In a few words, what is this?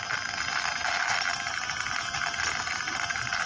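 toy train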